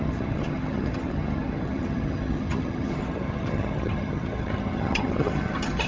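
Steady low hum of background noise, with a few sharp light clicks and taps from hand tools and wire handling near the end, as a heat-shrink connector is crimped and the wire is routed.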